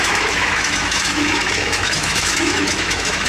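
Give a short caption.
Tube ice from a 5-ton-per-day tube ice machine clattering out of its stainless steel chute into a plastic tub during harvest.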